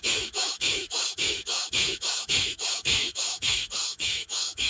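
Rapid, forceful breathing in and out through the nose (the 'fire breath' of breathwork), a quick, even rhythm of about four breaths a second that stops near the end.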